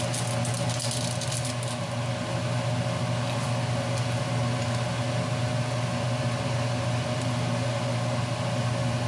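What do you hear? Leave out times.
Steady electric motor hum of a kitchen appliance or fan.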